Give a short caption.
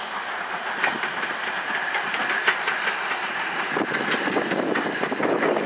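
BR Britannia class 4-6-2 steam locomotive No. 70013 Oliver Cromwell running past, its wheels clicking over the rail joints along with its steam exhaust.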